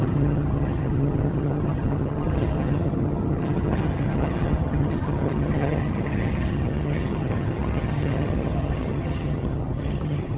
Berlin: Vermessungspunkt Friedel- / Pflügerstraße - Klangvermessung Kreuzkölln ::: 03.06.2011 ::: 02:07
Berlin, Germany, 3 June 2011